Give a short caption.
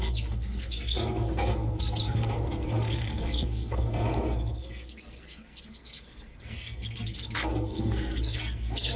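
A flock of small aviary birds, budgerigars among them, chirping and chattering.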